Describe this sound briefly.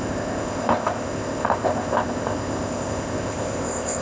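Steady low background hum.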